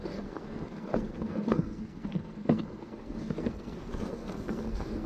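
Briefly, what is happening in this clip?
Mountain bike riding over a rough trail: steady tyre and riding noise with frequent knocks and clatter from the bike over bumps.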